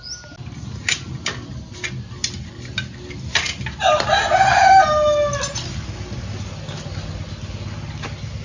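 A rooster crows once, about four seconds in, a call of about a second and a half that falls away at the end. Scattered light metallic clicks come from bicycle parts being handled and worked loose.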